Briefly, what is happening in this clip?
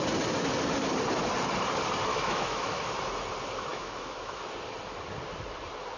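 Two coupled TGV Euroduplex double-deck high-speed trainsets passing at speed.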